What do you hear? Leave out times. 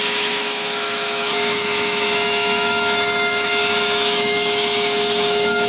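Table saw running with a steady whine while crosscutting a block of oak 2x4 on a sled. It begins and cuts off suddenly.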